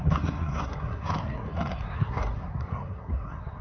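A horse's hooves thudding on a sand arena as it lands from a jump and canters on, its strides repeating as low thuds.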